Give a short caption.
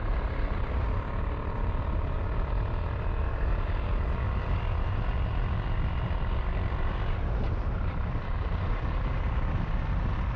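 A car driving: a steady low rumble of engine and road noise, with the engine's pitch drifting slightly up and down as the speed changes.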